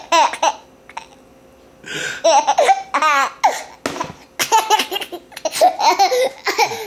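A baby laughing in repeated bursts of giggles, with a short pause about a second in before the laughter picks up again and runs on.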